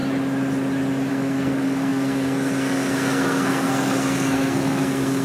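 Bucket truck's engine running steadily with an unchanging hum.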